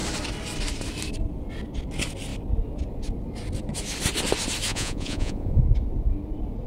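Handling noise: hand and newspaper rubbing and rustling close to a phone's microphone, in three bursts of hiss, the longest about four seconds in, over a low rumble, with a dull low bump about six seconds in.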